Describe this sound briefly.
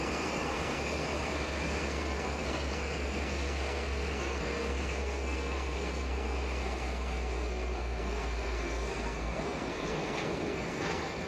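Prague metro train running through a tunnel, heard from inside a crowded car.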